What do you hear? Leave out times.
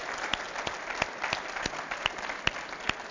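Audience applauding: many hands clapping at once.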